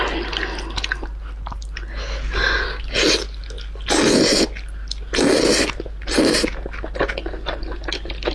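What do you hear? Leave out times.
Close-up eating sounds of thick noodles with crayfish tails: loud wet slurps as strands are sucked in, between stretches of chewing. The slurps come in short, separate bursts.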